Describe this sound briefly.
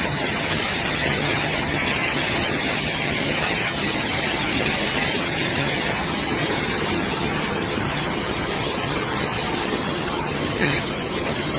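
Muddy floodwater rushing and churning in a fast, turbulent torrent, a steady even rush of water.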